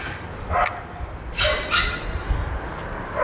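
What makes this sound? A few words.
dog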